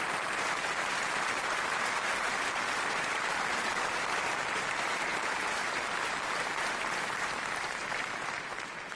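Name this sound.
audience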